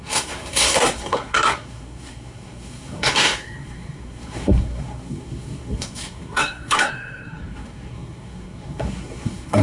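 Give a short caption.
Scattered clinks, scrapes and knocks of a metal food can against a bowl and the countertop as canned chicken is emptied into the bowl.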